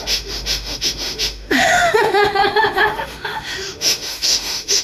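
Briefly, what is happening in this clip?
Quick rhythmic breathy puffs.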